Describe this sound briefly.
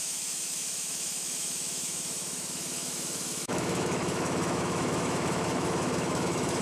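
A motor runs steadily and loudly throughout, with a rapid mechanical pulse.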